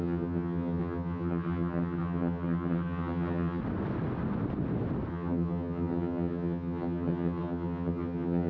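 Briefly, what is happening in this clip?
Steady road noise of a car cruising at freeway speed: tyre rumble and wind rush, swelling slightly a couple of times.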